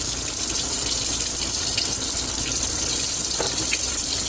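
Kitchen faucet running in a steady stream into the sink, splashing over a dressed squirrel carcass turned over in the hands as it is rinsed.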